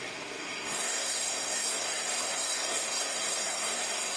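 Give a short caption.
Automatic cylinder TIG welding machine running with a steady hiss.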